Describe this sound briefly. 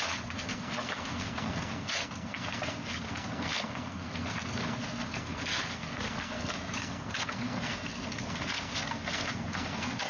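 Wood being worked by hand: repeated cracks, knocks and splintering over a steady noisy bed.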